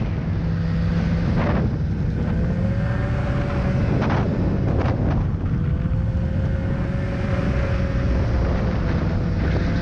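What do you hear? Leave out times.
Snowmobile engine running at speed.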